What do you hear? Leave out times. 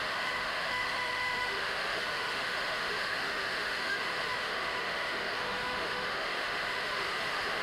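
Radio static: a steady hiss.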